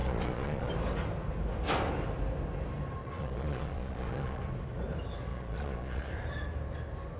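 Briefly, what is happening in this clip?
CN potash train's covered hopper cars rolling across a steel girder bridge: a steady rumble of wheels on rail.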